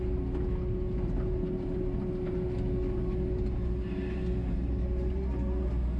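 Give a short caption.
Takeuchi TB285 mini excavator's diesel engine running steadily under working load as the boom digs and swings, heard from inside the cab.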